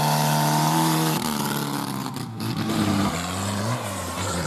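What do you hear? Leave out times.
Small garden tractor engine labouring through a mud pit.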